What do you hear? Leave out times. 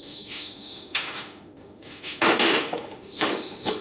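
Steel spoon clinking and scraping against a small black iron pan as ghee is knocked off it into the pan.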